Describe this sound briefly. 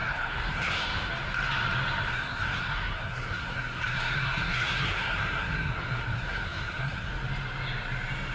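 Youth ice hockey play: skates scraping on the ice and sticks clicking over a steady low hum.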